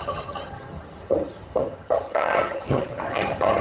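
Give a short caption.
Scattered small clicks and knocks of a plastic tyre hugger and its metal bolts being handled as the bolts are fitted into it by hand.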